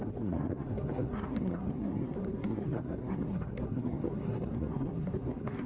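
Wind buffeting the microphone of a handlebar-mounted GoPro Hero 2 on a moving bicycle: a steady low rumble, with a few light clicks scattered through it.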